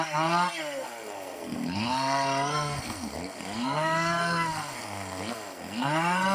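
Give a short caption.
Stihl chainsaw revved up and down over and over.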